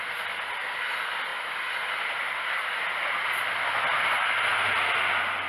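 Class 43 High Speed Train (InterCity 125) passing at speed, a steady rush of wheels and coaches that swells to its loudest about four and a half seconds in and then fades.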